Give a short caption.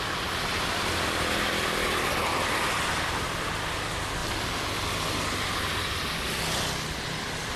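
Traffic passing on a wet road: motorcycles and a car go by one after another, their tyres hissing through the water and swelling as each one passes, over a low steady engine hum.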